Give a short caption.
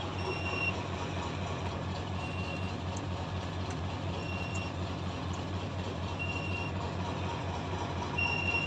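Ten-wheel truck's diesel engine idling steadily, heard from inside the cab.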